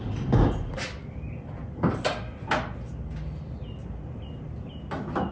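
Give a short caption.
A few sharp knocks and clicks.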